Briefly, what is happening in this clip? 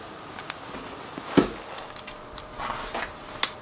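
Steel parts of a square-tube rack clanking and knocking as they are handled.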